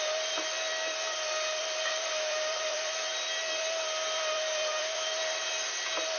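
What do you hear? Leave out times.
Electric random orbital sander with 220-grit paper running with a steady high whine, rounding over the edges of a board.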